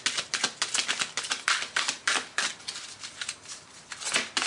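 Keepers of the Light oracle cards shuffled by hand: a rapid run of soft card slaps and clicks, several a second, easing briefly about three seconds in.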